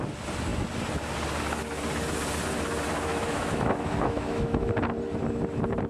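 Wind buffeting the microphone over the rush of the sea, with a helicopter flying past at a distance. A set of steady low tones comes in about two seconds in.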